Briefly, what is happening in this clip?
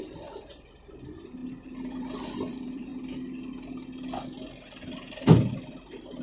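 Excavator at work loading sand-and-gravel fill.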